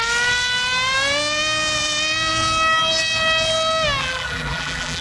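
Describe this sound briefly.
Homemade F-22 radio-controlled model plane's motor whining in flight.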